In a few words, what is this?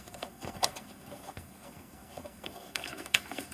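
handling noise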